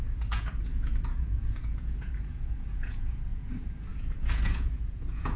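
A clear plastic lure package being opened by hand: scattered clicks and crinkles of the stiff plastic, with a louder crackle about four seconds in.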